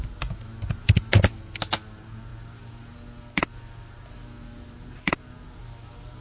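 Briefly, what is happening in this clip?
Typing on a computer keyboard.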